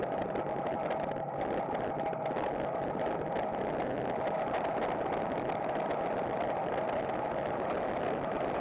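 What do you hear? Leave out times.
Street stock race car's small-block Chevy V8 running steadily at racing speed, loud, heard from inside the cockpit.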